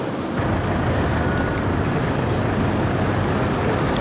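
A motor vehicle's engine running, a steady low rumble with street noise around it.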